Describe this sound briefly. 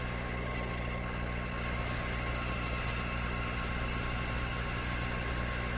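Steady electrical hum and buzz carried on an RC car's onboard FPV camera audio, with a constant high tone.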